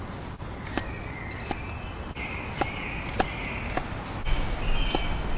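A knife chopping new potatoes on a wooden tree stump: a series of sharp knocks, about one to two a second, as the blade cuts through and strikes the wood. Birds chirp in the background, and a loud low rumble comes in about three-quarters of the way through.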